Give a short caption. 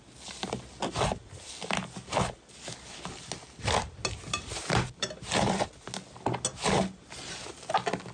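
Hands stretching, squeezing and pressing slime in a bowl, giving sharp, sticky pops and crackles at irregular intervals.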